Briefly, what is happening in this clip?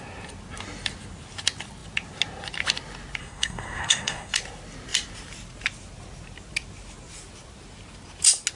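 Scattered light metallic clicks and taps as a small Axminster Rider No. 102 apron plane is handled and taken apart, its steel cap and brass lever cap knocking against the cast body.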